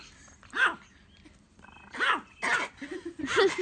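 Small terrier barking in play: a run of short, high yaps, about six in all, with a pause of about a second near the start of the run and a quick cluster near the end.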